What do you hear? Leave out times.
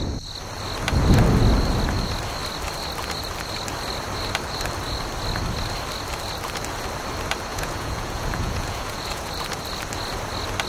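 Steady hiss of heavy rain falling.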